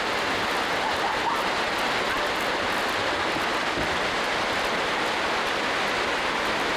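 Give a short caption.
Steady rush of river water pouring over a low dam and through shallow rapids, an even hiss-like roar with no breaks.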